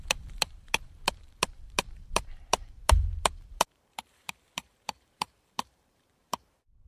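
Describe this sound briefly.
Tent stakes being hammered in.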